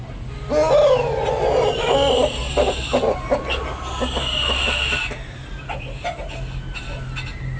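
Village chickens (ayam kampung) calling: a loud pitched call starts about a second in, followed by sharper calls and higher cries until about five seconds in.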